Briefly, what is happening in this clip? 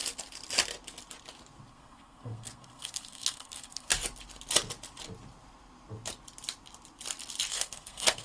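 Trading card packs being torn open by hand.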